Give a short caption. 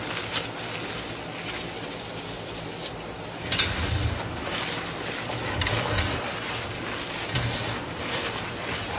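Dry gym chalk being crushed and crumbled by hand into powder: a steady rubbing, scraping crunch.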